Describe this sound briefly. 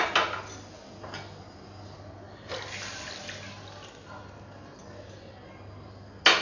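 Milk being poured from a small cup into a kadai already holding milk, a soft liquid pouring and splashing sound with a few light clicks.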